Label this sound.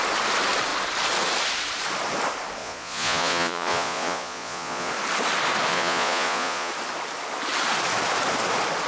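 sea waves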